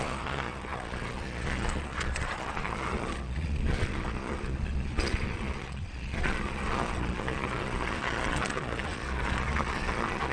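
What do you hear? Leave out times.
Mountain bike ridden along a dirt trail: wind buffeting the microphone and tyres rolling over the ground, with frequent rattles and knocks from bumps.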